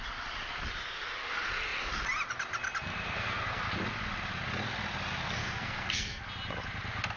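Triumph Bonneville Bobber's 1200 cc parallel-twin engine running under the rider, settling into a steady low engine note from about three seconds in.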